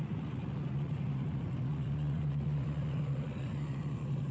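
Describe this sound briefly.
Heavy diesel engine of a LiuGong B320 crawler bulldozer running loud and steady under load.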